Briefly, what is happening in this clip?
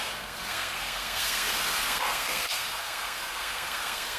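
Hand ratchet clicking in quick runs as nuts are undone.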